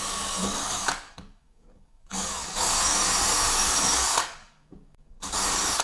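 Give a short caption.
DeWalt cordless drill with a 3 mm bit boring a row of small holes through a pine floorboard.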